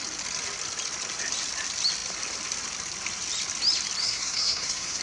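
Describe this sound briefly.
Shallow stream water trickling steadily over stones.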